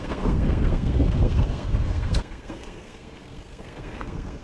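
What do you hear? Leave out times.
Wind buffeting the microphone of a camera riding on a titanium hardtail mountain bike as it rolls down a dirt and rock singletrack, with tyre noise and small rattles and knocks from the bike over the bumps.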